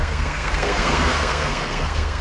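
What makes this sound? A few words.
wind and waves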